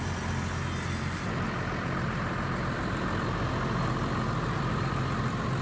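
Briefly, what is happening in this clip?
Engine-driven 425 cfm portable screw air compressor running steadily with a low engine hum, its sound shifting in character several times.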